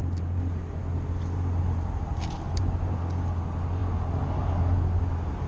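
Boat's outboard motor idling with a steady low hum, a few faint clicks on top.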